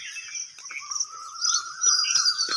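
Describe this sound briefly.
Crickets chirping in a steady, pulsing high trill, with footsteps on the paved path.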